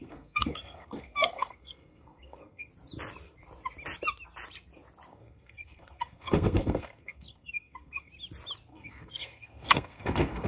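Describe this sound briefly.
Young helmeted guinea fowl keets and a chick giving short, scattered chirps and clicks as they forage.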